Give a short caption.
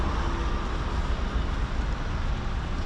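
Road traffic on a city street: a steady low rumble of vehicles, with cars passing by.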